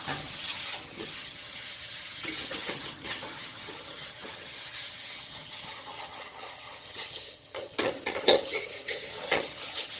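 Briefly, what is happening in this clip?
Green scouring pad rubbing across the enamel top of an electric stove in a faint, steady scrubbing, with scattered light clicks and knocks.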